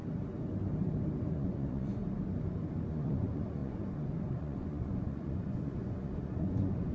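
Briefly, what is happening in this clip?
Steady low road-and-engine rumble heard inside a car cabin at highway speed.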